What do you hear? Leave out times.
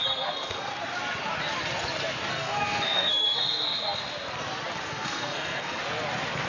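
Busy volleyball hall ambience: continuous chatter of many players and spectators, with volleyballs being hit and bouncing on the courts.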